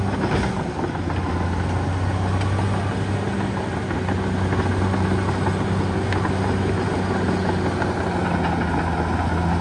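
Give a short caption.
CAT D6R XL bulldozer's diesel engine running steadily under load as it pushes dirt.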